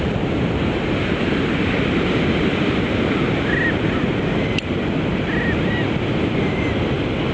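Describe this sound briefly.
Ocean surf breaking steadily on a sandy beach.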